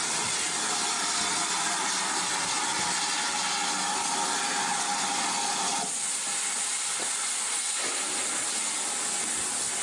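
Steam locomotive standing with steam hissing out, a loud, steady hiss. About halfway through, the lower part of the hiss cuts off suddenly, leaving a thinner, higher hiss.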